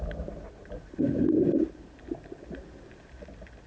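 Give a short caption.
Muffled underwater sound through a camera's waterproof housing as a freediver moves with a speargun.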